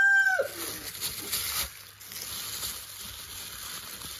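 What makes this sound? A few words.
rooster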